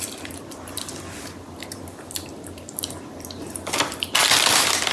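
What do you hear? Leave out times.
Plastic bag of shredded cheese crinkling in short, scattered rustles as handfuls are pulled out.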